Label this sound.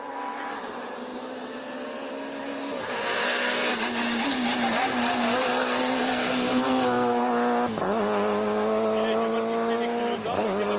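car engine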